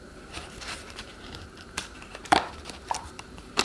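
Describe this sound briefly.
Close-miked handling of instant noodle cups. Packets and paper lids crinkle and tear, and small utensils tap and scrape against the cups in sharp, irregular clicks.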